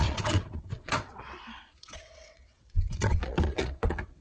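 Knocks and rattles of clear plastic storage drawers and the things in them being handled, in short irregular clatters with a pause about two seconds in.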